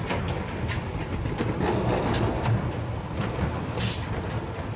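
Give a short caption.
Automated sheet-conveying machine with pneumatic actuators running: steady mechanical clatter and clicking.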